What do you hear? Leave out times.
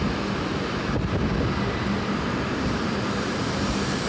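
Hokuriku Shinkansen E7/W7-series train pulling out along the station platform.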